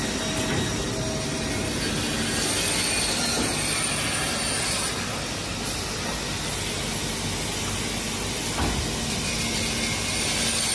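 Holztek CNC panel saw with a travelling blade running as it batch-cuts wood blanks: steady machine noise with a single knock about eight and a half seconds in.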